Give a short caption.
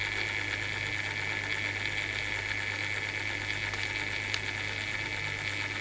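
Small motor in a rotating LED display base humming steadily as it turns the crystal cube, a low hum with a fainter high whine above it.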